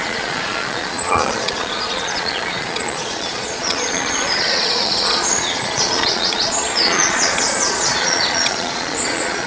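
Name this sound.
wood pigeon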